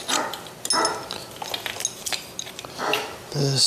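Light metal clicks and clinks of a wrench and bolts as a motorcycle motor-mount bolt is undone and pulled out. Near the end comes a short, louder voiced sound.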